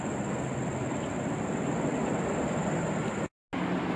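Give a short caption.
Steady outdoor ambience.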